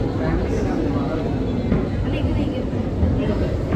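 Indistinct voices of people talking in a room over a steady low rumble.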